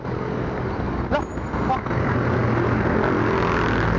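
Road traffic heard from a moving bicycle: a truck's engine running close by, a steady hum that grows louder and holds about halfway through.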